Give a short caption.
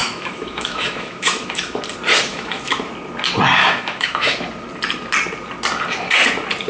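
Close-up eating sounds of a person sucking and chewing meat off a cooked chicken bone: irregular wet smacks and clicks of lips and teeth.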